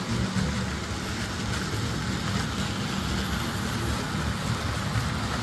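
OO gauge model trains running through a station on the layout, a van train and a coach train passing: a steady rolling rumble of wheels on track.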